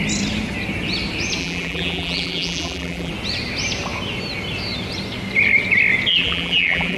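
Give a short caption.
A bird singing.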